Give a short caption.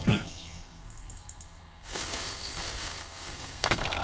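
Forest ambience.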